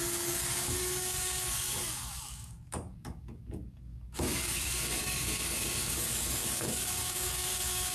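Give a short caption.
Cordless drill/driver backing out the hinge screws of a chest freezer lid.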